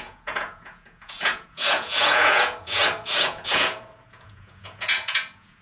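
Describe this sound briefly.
Cordless Ridgid right-angle drill run in short bursts to snug up bumper bolts, with clicks and rattles of the socket and bolts in between.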